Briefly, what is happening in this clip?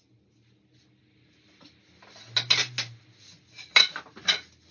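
Wooden boards and a dowel knocking and clattering as they are handled and set down.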